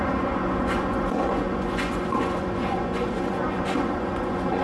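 Tennis ball impacts on a hard court: two sharp knocks about a second apart, with a few fainter taps around them.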